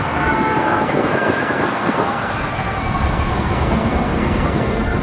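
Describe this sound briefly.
Fire engine sirens wailing over road and engine noise, several tones rising and falling.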